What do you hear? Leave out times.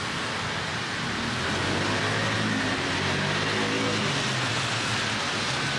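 City street traffic with a car engine running close by.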